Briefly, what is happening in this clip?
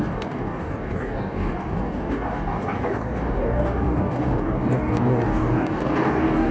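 Busy city street traffic: a steady mix of engine and tyre noise from passing minibuses and cars.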